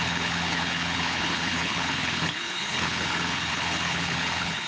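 Steady motor hum, dipping briefly twice.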